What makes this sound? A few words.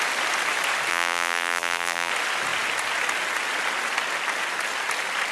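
audience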